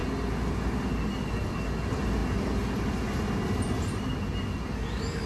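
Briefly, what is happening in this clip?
Mercedes-Benz O500U city bus heard from inside the passenger cabin while driving: its turbocharged six-cylinder OM906LA diesel and Voith Diwa automatic transmission give a steady low rumble.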